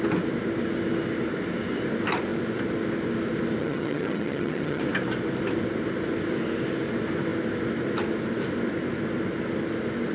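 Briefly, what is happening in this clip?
JCB 3DX backhoe loader's diesel engine running steadily under load while the backhoe arm digs, a constant drone with a steady low hum. Scattered sharp knocks and cracks from the bucket working through soil, stones and wood sound several times over it.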